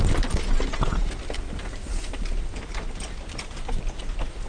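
Horse hooves clip-clopping with the knocking and rattle of a wooden horse-drawn wagon, fading as the wagon moves away.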